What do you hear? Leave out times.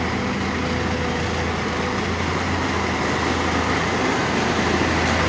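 Tata Hitachi 200 excavator's diesel engine running steadily while it loads a tipper truck.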